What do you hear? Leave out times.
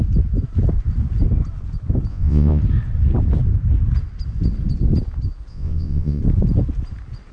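Footsteps of people walking on an artificial-turf pitch, under a heavy low rumble from wind on the microphone.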